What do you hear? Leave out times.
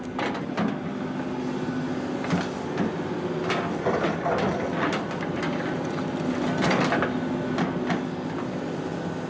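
Excavator's diesel engine running steadily while its ripper tooth digs into blasted granite, with irregular knocks, clanks and grinding of steel against rock.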